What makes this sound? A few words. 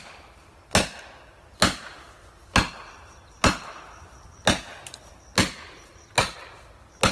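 tool strikes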